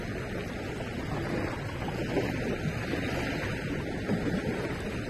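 Steady wash of small sea waves on the shore, an even noise with no distinct strikes.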